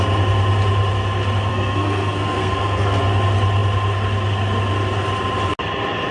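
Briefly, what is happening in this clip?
Electric feed mixer running with a steady low hum and a few fixed whining tones as it churns chopped corn stalks, straw and meal.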